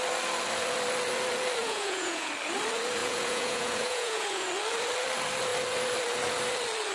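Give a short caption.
Handheld electric power tool running in two stretches.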